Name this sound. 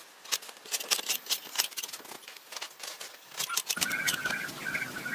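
clicks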